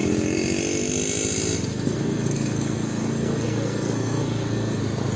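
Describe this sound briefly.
Motorbike engine running while riding.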